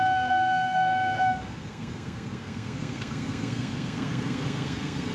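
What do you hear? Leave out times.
Level crossing warning bell ringing in a steady, rapidly repeating pulse while a KRL Commuter Line electric train rumbles past.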